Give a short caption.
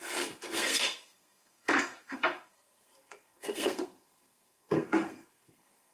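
Apple Mac Pro 1,1 metal hard-drive sleds being slid out of their bays one after another: several short sliding scrapes and rubs.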